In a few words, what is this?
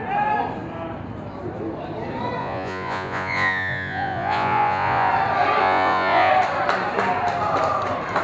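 shouting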